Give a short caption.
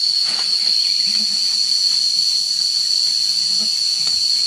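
Insects droning at one steady high pitch throughout.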